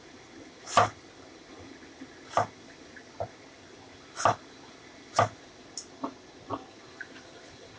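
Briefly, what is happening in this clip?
Chinese cleaver chopping through winter melon onto a wooden chopping board.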